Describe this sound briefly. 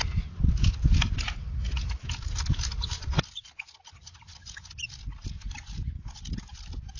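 Metal hand tools clicking and clinking as a ratchet and socket extensions unscrew a spark plug from a Chevy Cruze 1.4-litre turbo engine.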